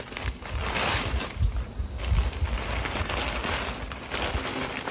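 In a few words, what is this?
plastic bag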